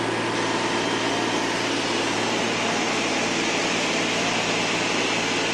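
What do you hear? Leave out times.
Cabin noise of a small single-engine propeller plane in flight: a loud, steady drone of engine and propeller.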